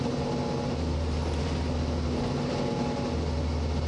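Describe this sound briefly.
Inside a New Flyer D40LF transit bus under way: the Cummins ISL inline-six diesel runs with a steady drone over road and tyre noise.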